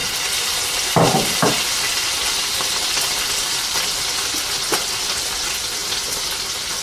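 Scallops with garlic and chili frying in a pan, a steady sizzling hiss just after lime juice has gone into the hot oil. Two knocks come about one and a half seconds in.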